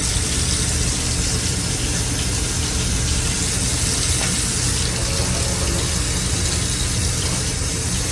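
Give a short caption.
Kitchen faucet running into a stainless steel sink, the stream splashing over a wig held under it and being worked by gloved hands.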